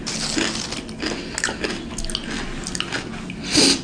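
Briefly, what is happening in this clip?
Close-miked chewing and crunching of kettle-cooked potato chips: a steady run of crisp crunches and chews.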